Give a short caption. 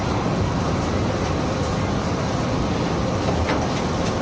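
Large kitchen-waste sorting machine running, its rotating paddle arms churning food waste and packaging across a perforated screen: a steady, loud mechanical din with a faint steady hum.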